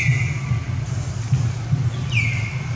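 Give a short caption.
A bird calling over and over.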